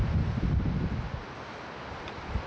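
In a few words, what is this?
wind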